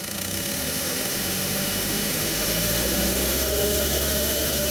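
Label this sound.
diesel engine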